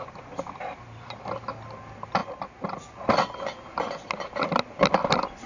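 Irregular knocks and clinks of hard objects being handled. They are sparse at first, then louder and closer together through the second half.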